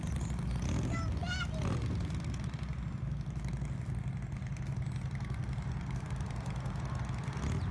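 Cruiser motorcycle engines running and rumbling as the bikes ride past and through an intersection, with traffic noise behind them. A brief high warbling sound comes about half a second in.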